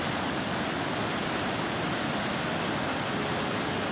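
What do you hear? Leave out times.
Tahquamenon Upper Falls, a broad river waterfall, rushing steadily and loudly without a break.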